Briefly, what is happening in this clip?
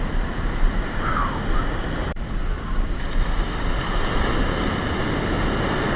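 Heavy surf breaking and washing up the beach, with wind buffeting the microphone.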